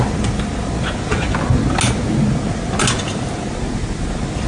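A few faint, sharp clicks, the loudest about one and a half seconds in and a quick pair about a second later: small parts inside a laptop being handled as the black and gray antenna wires are fitted to their connectors.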